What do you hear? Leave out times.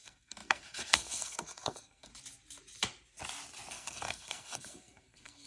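Paper banknotes and envelopes being handled: quiet, irregular rustling and crinkling with sharp snaps as cash is taken out of savings envelopes.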